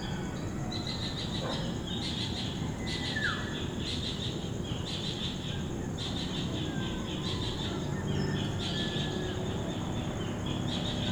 Soundscapes > Urban
250731 050936 PH Dawn chorus and sunrise in Filipino suburb
Dawn chorus and sunrise in a Filipino suburb. I made this recording at about 5:15AM, from the terrace of a house located at Santa Monica Heights, which is a costal residential area near Calapan city (oriental Mindoro, Philippines). One can hear the atmosphere of this place during sunrise, with some crickets, dawn chorus from local birds, roosters and dogs barking in the distance, some human voices and activities, a vehicle passing by (at #3:18), as well as some distant fishermen’s motorboats and traffic hum. At about #11:25, the cicadas slowly start to make some noise, and the bell from the nearby church starts ringing at #16:53. Recorded in July 2025 with a Zoom H6essential (built-in XY microphones). Fade in/out applied in Audacity.
ambience, atmosphere, barking, bell, birds, Calapan-city, calm, chirping, chorus, church, church-bell, cicadas, crickets, dawn, dawn-chorus, dogs, field-recording, general-noise, morning, motorboat, motorboats, Philippines, residential, soundscape, suburban, sunrise, vehicles, voices